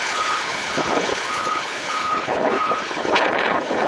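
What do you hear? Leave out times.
Reversing alarm of an airport ground vehicle on the apron.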